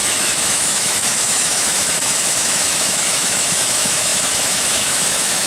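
Log campfire burning with a faint steady hiss and a couple of small pops.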